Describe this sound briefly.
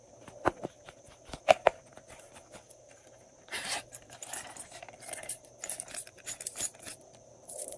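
Handling a silicone pop-it purse with scattered taps and clicks.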